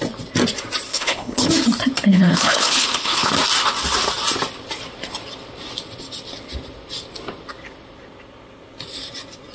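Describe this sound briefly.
Paper being handled on a cutting mat.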